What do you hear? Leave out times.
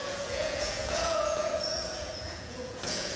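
Boxing gloves striking focus mitts, a run of sharp padded smacks in quick bursts, with voices talking in the echoing room behind them.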